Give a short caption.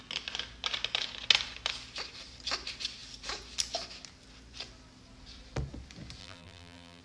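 A plastic soda bottle being capped and handled beside a glass of fizzy drink over ice.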